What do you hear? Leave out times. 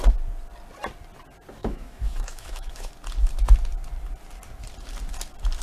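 Foil wrapper of a trading-card pack being torn open and crinkled by hand, with scattered small crackles and low handling bumps.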